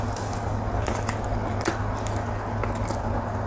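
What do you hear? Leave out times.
Mouth sounds of chewing fried flat rice noodles, with wooden chopsticks clicking against a plastic takeaway container.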